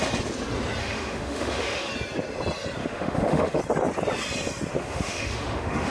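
Train passing close by: a steady rumble and clatter of wheels over the rails, with faint thin wheel squeal and a louder surge about three and a half seconds in.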